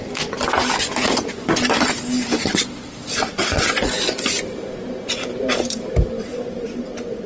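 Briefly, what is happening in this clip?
Scissors snipping through paper, a quiet, irregular run of short cuts as an envelope covered with a book page is trimmed, with paper rustling between cuts.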